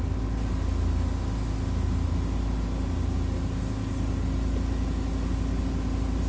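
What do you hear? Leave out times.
Running CNC machines being tended by a robot arm, giving a steady industrial hum with a constant low tone.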